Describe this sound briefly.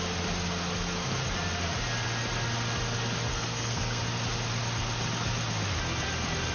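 A steady low engine-like hum that shifts in pitch now and then, under a constant hiss.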